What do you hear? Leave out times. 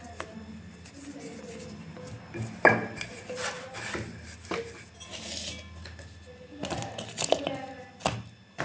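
Kitchen handling noises as paratha dough is shaped and rolled: scattered knocks and clatters of a wooden rolling pin and board on a stone counter.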